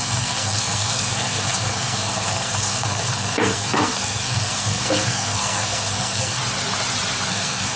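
Heart-shaped wheat-flour dough pieces deep-frying in oil in a kadai: a steady sizzle of bubbling oil, with two sharp clicks a little over three seconds in and a fainter one about a second later.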